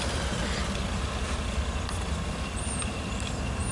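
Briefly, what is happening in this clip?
Low, steady rumble of a distant diesel freight train.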